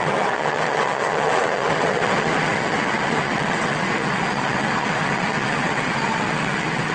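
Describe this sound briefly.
Steady running noise inside the cabin of a JR West 521 series electric train, heard from the seats.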